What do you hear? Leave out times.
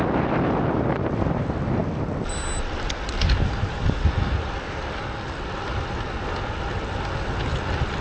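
Wind rumbling on the camera microphone of a road bike being ridden at speed.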